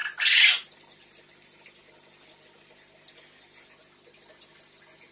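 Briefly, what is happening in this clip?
Aquarium filter and air pump running, a steady low hum under a faint trickle of water.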